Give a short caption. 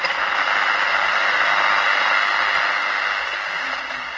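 Philips Philettina DL-384 three-band transistor radio hissing with static between stations as its tuning dial is turned.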